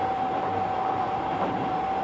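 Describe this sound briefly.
Kobe Municipal Subway 6000 series train (Hitachi hybrid-SiC inverter) running between stations.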